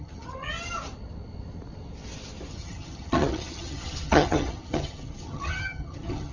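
Domestic cat meowing twice, each a drawn-out call that rises and falls, while it tussles with a catnip container. Between the calls come a few sharp knocks, and a low thump near the end.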